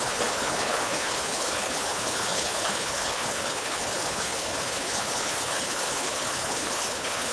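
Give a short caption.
Torrential rain pouring down in a steady, heavy hiss.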